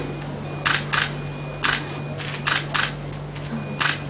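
Camera shutters clicking as photos are taken, about seven sharp clicks at uneven spacing, some in quick pairs.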